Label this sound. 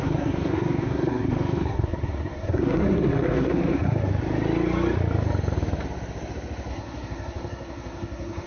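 motorcycle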